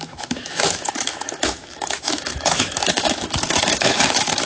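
Clear plastic shrink-wrap on a trading-card hanger box crinkling and tearing as it is pulled off by hand. Irregular crackles, with a couple of sharp snaps in the first two seconds, grow denser from about halfway.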